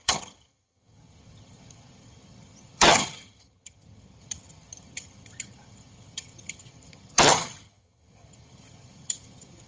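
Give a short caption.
Handgun shots from several shooters on a firing line, fired singly and unevenly, each with a short echo.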